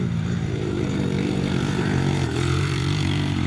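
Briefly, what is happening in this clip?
Joyner Dirt Devil go-kart's 250cc water-cooled four-stroke engine driving through its CVT as the kart is driven about.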